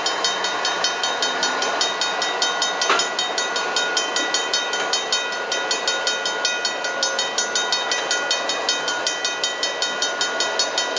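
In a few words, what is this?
crossing bell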